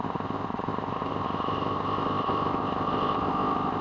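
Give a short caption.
Engine of a vehicle running steadily as it drives along a gravel road, with road and tyre noise underneath.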